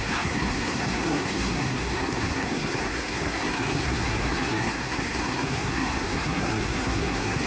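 Plaza fountain's arcing water jets splashing onto the paving and into the central pool, a steady rush of water.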